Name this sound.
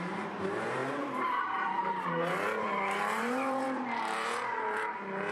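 car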